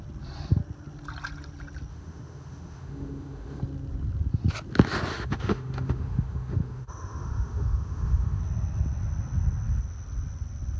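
Shallow water lapping and splashing around hands holding a freshwater drum upright in the shallows while it revives before release, with a brief splash about five seconds in. A steady low rumble runs underneath.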